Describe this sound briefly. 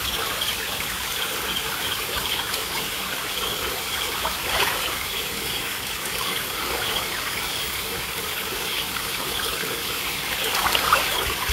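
Small waves of calm sea water lapping faintly against shoreline rocks.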